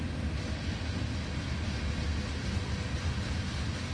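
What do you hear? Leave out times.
Freight train cars rolling past: a steady low rumble of wheels on rail, easing slightly as the train goes by.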